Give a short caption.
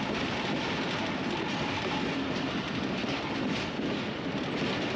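Passenger train running along the track: a steady rumble with the wheels clicking over the rail joints.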